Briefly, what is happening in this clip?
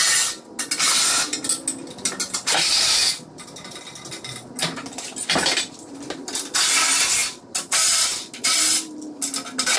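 Repeated short bursts of a power tool running bolts out as a transmission and bellhousing come off an engine, with metal clinks of tools and parts in between.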